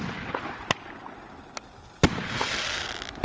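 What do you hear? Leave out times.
Firework battery (JFC 40-24/01 'Valkyrie' cake) firing shot after shot.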